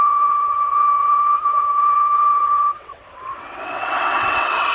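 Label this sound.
whistling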